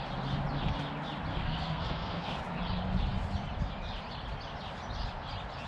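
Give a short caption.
Small birds chirping over a low outdoor rumble.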